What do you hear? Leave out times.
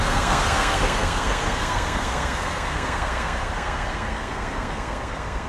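Road traffic on a city street: a vehicle passes.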